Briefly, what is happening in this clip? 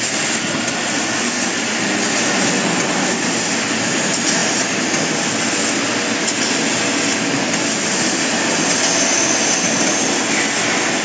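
2 kW CNC laser cutter cutting 3 mm mild steel plate.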